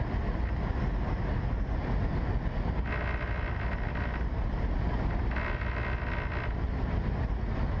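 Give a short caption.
Steady rush of wind and airframe noise in the cockpit of a Rans S-10 Sakota light aircraft in flight after its propeller has come off.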